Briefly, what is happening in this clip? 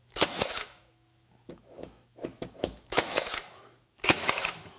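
Milwaukee M18 FUEL 15-gauge cordless finish nailer driving nails into hardwood wall boards: five sharp shots in two groups.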